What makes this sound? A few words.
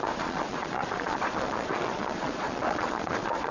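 footsteps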